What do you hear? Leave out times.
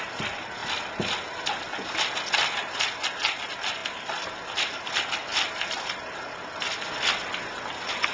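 A dog eating dry kibble from a slow-feeder bowl with a raised centre post. It makes quick, irregular crunches and clicks as the kibble is chewed and knocked against the bowl.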